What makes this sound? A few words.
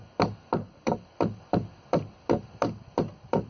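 hammer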